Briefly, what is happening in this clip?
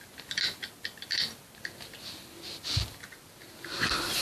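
Small plastic Lego pieces being handled: scattered light clicks and rustles.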